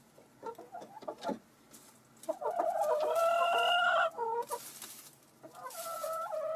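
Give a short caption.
Chicken calling.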